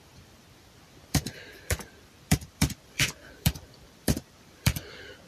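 About ten sharp, separate clicks, irregularly spaced at roughly two a second, starting about one and a half seconds in, like keys being pressed.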